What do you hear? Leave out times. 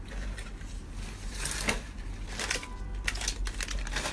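A person eating instant noodles with a fork: slurping noodle strands and chewing.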